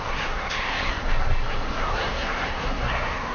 Occidental Ave. S, Seattle, WA, USA - Street Headaches (Underground Tour 2)
Just east of former butcher shop. Following a historical overview of street-level reconfiguration, tourist relates recent news story about cement poured into sewer pipe. A nearby compressor pumps out water. "Bill Speidel's Underground Tour" with tour guide Patti A. Stereo mic (Audio-Technica, AT-822), recorded via Sony MD (MZ-NF810).
12 November 2014, 11:22